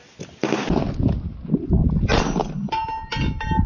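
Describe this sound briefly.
Handgun shots fired in an irregular string, with steel gong plate targets clanging and ringing on as the bullets strike them.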